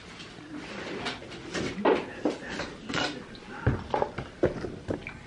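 A toddler slurping and smacking her lips as she sucks fruit jelly out of small plastic cups: a run of short, wet clicks and smacks, several a second at times.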